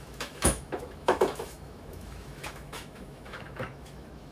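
A few sharp knocks and clatters of kitchen things being handled and set down on a hard worktop. There is one loud knock about half a second in, two quicker ones just after, and a short cluster near the end.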